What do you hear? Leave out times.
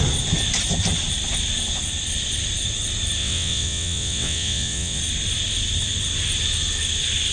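Night chorus of crickets and frogs: a steady, high-pitched trilling that runs on without a break.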